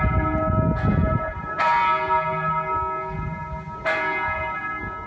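Church bell tolling: struck roughly every two seconds, each stroke ringing on and slowly dying away.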